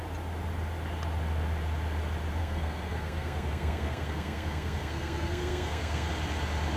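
Vehicle engines of a slow convoy of trucks and police escort cars approaching, a steady low rumble.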